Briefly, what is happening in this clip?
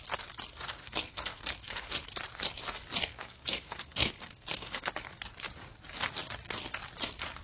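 Dense, irregular crackling and scratching from a brush rubbed and scraped right against the microphone, played as improvised noise.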